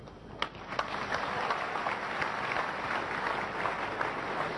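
A large congregation applauding: the clapping builds up about a second in, holds steady, and tails off near the end.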